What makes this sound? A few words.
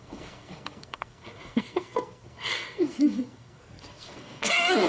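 laughter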